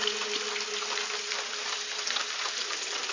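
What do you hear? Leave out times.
Steady frying-like hiss of static from the Echovox ghost-box app played through a small speaker on a phone, with rain falling.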